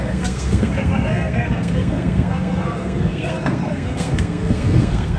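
Busy street ambience: a steady low traffic rumble under the chatter of a crowd of voices, with a few sharp clicks.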